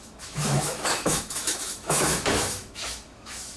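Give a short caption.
Kitchen clatter of pots, dishes and utensils being handled.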